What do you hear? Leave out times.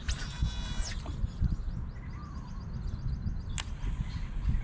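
Small birds chirping over a steady low wind rumble on the microphone.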